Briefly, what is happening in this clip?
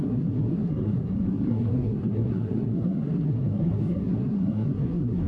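Airbus A330-343E airliner in flight, heard from inside the cabin: a loud, steady low rumble of its Rolls-Royce Trent 700 engines and the rushing air, with a faint steady high whine above it.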